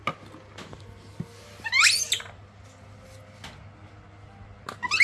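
Baby macaque monkey giving short, high squeals that rise sharply in pitch, twice: about two seconds in and again near the end. These are begging cries while its milk bottle is being readied.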